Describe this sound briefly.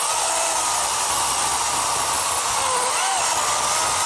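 Worx WG385E Nitro 40 V cordless chainsaw cutting through a log about 28 cm thick. The motor starts with a steady high whine.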